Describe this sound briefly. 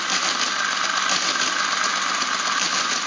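Friden STW-10 motor-driven mechanical calculator working through an automatic long division, a rapid, steady mechanical clatter of its gears and carriage. The division mechanism is running properly after repair.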